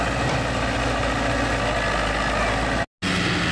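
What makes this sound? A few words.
diesel engine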